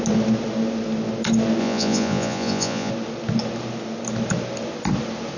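Sparse keystrokes on a computer keyboard while typing code: a handful of separate, faint clicks spread irregularly over several seconds, over a faint steady hum.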